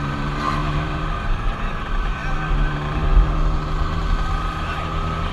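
Vespa scooter engine running steadily while riding along, heard from on board the scooter.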